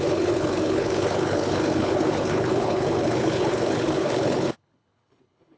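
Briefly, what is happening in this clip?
Angle grinder grinding the steel of a rusty billhook blade for rust removal.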